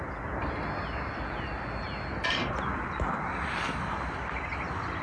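Outdoor ambience at a quiet level crossing: small birds chirping over a low steady rumble, with a sharp click about two seconds in and a softer knock just after.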